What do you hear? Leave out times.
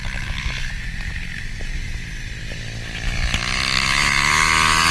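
Several 140cc pit bikes, small single-cylinder four-stroke engines, revving up and down as they ride a dirt track.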